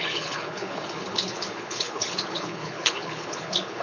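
Tap water running into a sink as a makeup brush's handle is rinsed by hand under the stream, with scattered small splashes and drips.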